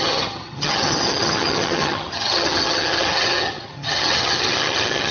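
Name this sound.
wood lathe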